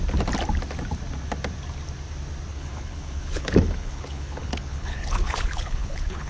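Handling knocks and water sounds on a plastic pedal fishing kayak while a hooked pickerel is fought on a spinning rod, over a steady low rumble. A sharp knock comes right at the start and another a little under four seconds in, with a flurry of small clicks a little after five seconds.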